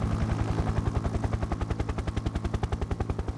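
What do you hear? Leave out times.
Helicopter rotor chop: a rapid, even beating over a low engine hum.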